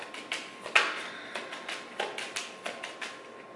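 A deck of reading cards being shuffled by hand to draw another card: a quick, irregular run of light card-edge clicks and flicks, with a louder snap about half a second in.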